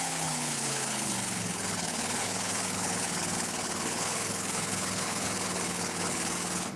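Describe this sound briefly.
Chevrolet Silverado pickup's engine revving hard through a mud-bog pit.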